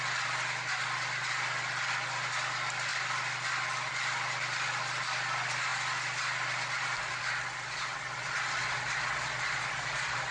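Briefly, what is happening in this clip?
Rotary drum nut-roasting machine running: its drive motor hums steadily while a load of nuts tumbles and rattles continuously against the turning drum and its guide vanes.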